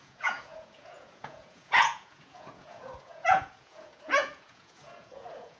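Dogs barking at rats hidden in a stacked woodpile: four loud short barks spread a second or so apart, with quieter yips between them.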